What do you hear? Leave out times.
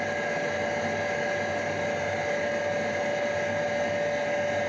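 Surface grinder running, its wheel spindle giving a steady whine over a broad grinding-machine noise.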